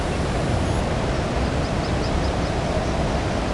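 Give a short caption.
Steady, faint outdoor background noise with distant high-pitched bird calls.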